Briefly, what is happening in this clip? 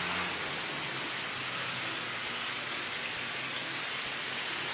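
Hot-spring water pouring steadily from a spout into the bath, a continuous splashing hiss.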